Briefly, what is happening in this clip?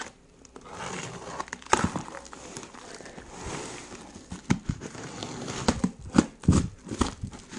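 Shiny plastic wrapping film on a parcel crinkling and tearing as it is pulled open by hand, with a run of sharp crackles and snaps among the rustling.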